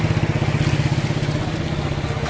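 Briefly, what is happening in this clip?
Engine running with a fast, even putter that slowly fades.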